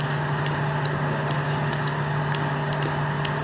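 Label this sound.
computer mouse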